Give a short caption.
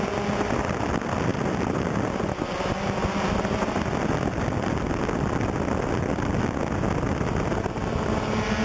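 DJI Phantom quadcopter's electric motors and propellers buzzing, heard close up on board, over heavy wind rush. The pitch of the buzz shifts as the drone manoeuvres.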